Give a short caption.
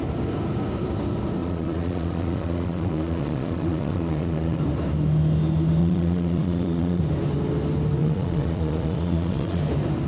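A NABI 45C-LFW natural-gas city bus in motion, heard from inside the cabin: steady engine and road rumble.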